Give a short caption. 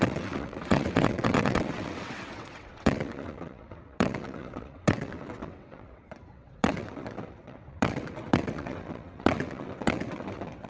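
Aerial fireworks display: a rapid, dense series of bangs and pops from shells bursting overhead, in salvos with two brief lulls.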